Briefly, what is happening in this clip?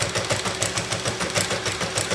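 Homemade magnet-driven 'ornithopter engine' model running fast, its swinging arm and flywheel linkage making a rapid, even clatter of metal parts over a steady hum.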